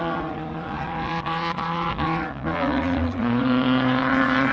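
Drift car's engine held at high revs through a long slide with its tyres smoking, one steady note that breaks briefly a few times near the middle, then settles slightly lower and holds.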